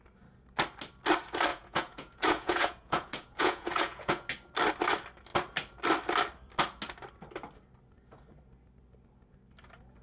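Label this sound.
toy gun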